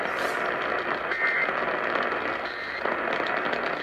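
AM radio tuned to 1130 kHz on a weak signal, putting out steady static hiss with crackle. A brief faint whistle comes through about one and a half seconds in.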